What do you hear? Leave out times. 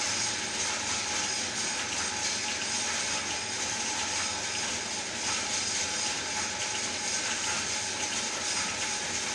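Large lathe running and turning a tamarind log: a steady machine hum under the continuous hiss of the cutting tool in the wood.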